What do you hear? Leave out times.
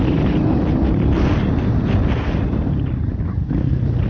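Off-road motorcycle engine running under way, with wind noise on the bike-mounted microphone.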